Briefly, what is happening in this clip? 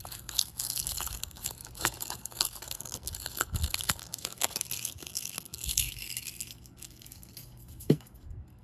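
Packaging of a small cardboard product box being handled and opened: tearing and crinkling, with scattered taps and knocks of the box against fingers and surface.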